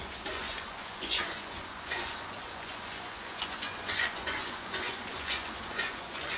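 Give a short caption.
Metal spatula and fork rapidly chopping and tapping on a hot flat-top griddle as egg is chopped and mixed into fried rice, over a steady sizzle of frying food.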